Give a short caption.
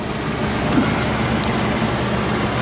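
Scattered knocks, clicks and rustling of someone moving about and handling things in an attic.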